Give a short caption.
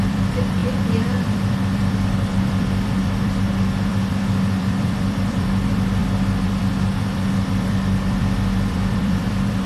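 A steady low hum, even in level, with no other clear event.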